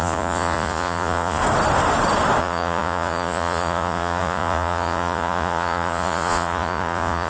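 Insects calling at dusk: a short, high call about every three seconds and a faint, regular chirping about twice a second, over a steady background hum.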